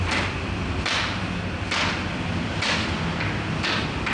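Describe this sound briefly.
A steady low hum and hiss.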